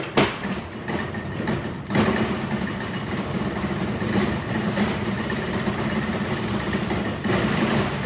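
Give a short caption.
Fire-rated rolling steel door dropping in a closing test: the slatted steel curtain runs down its guides under its own weight with a loud, steady metallic rumble and rattle.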